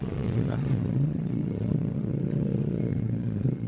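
A motor vehicle's engine running nearby: a steady low hum that eases off slightly near the end.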